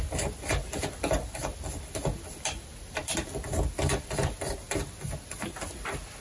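Small screwdriver working the screws of a plastic strip connector, loosening them: a sharp click at the start, then many faint, irregular ticks and scrapes of metal on the screw heads.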